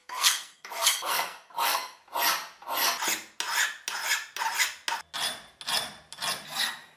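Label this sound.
hand file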